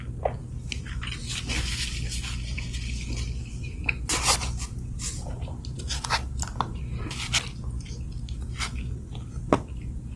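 Close-miked eating of crisp fried food: irregular sharp crunches from bites and chewing, about one a second, the loudest about four and a half seconds in and near the end.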